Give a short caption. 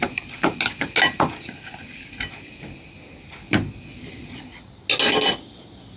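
Metal spoon clinking and scraping against a small glass bowl: a run of quick taps that grow louder, a few single clicks.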